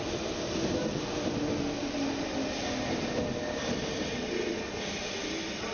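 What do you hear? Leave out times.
JR 201 series electric train pulling into the station.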